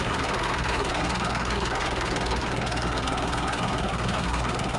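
Mini tractor's engine idling steadily just after starting, with a fast, even firing beat.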